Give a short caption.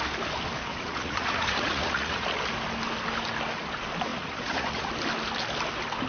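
Small waves lapping and washing against a rocky lakeshore, surging louder a few times, over the steady low drone of motorboat engines out on the lake.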